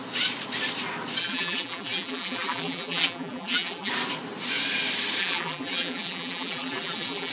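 Lego Mindstorms NXT MindCuber robot working a Rubik's cube: motors running and the cube's plastic layers scraping as they are turned. It comes in a string of short rasping bursts with brief pauses, then a longer unbroken run from about four and a half seconds in.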